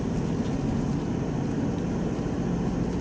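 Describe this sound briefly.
Cabin sound of a Mitsubishi Pajero Sport's 2.5-litre four-cylinder turbodiesel driving slowly on snow, the engine note rising and falling with the throttle.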